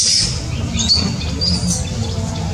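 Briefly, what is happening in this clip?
Pet monkey giving short high squeaks and chirps, some bending up and down in pitch.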